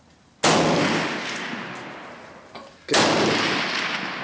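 Two rifle shots about two and a half seconds apart, each a sharp loud crack followed by a long echoing tail that fades over a couple of seconds.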